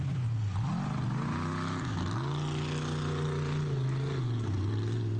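Mud racing super truck's engine revving hard, the revs dropping and climbing back twice in quick succession, then held high before easing down near the end.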